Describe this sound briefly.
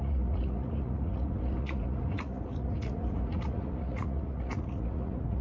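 Close-miked chewing of instant noodles and fish balls.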